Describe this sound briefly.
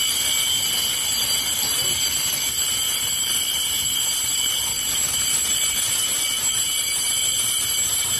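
Building fire alarm sounding continuously: a steady, high-pitched alarm tone.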